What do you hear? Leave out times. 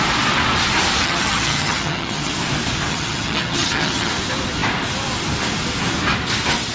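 Automatic plywood belt sanding line running: a steady, loud, even hiss of the sanding machine and its conveyors.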